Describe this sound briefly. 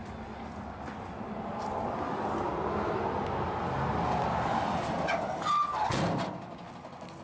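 A motor vehicle passing by.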